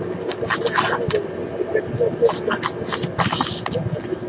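Trading cards handled between fingers: faint scattered clicks and scrapes of glossy card stock and plastic, with a slightly longer rustle about three and a half seconds in.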